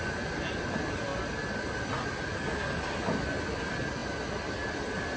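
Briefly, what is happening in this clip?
Glass tempering furnace line running: the loading-table roller conveyor and furnace machinery give a steady, dense noise with a constant thin high whine.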